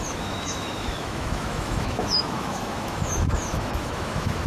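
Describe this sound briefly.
Small birds calling: a scatter of short, high, falling chirps and one longer whistle, over a steady outdoor hiss. Several soft low thumps come through underneath.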